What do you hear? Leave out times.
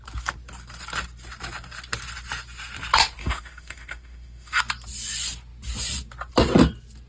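Paper pockets being handled and slid about on a cutting mat, with rustling and scraping.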